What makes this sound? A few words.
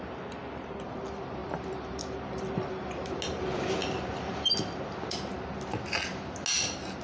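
cutlery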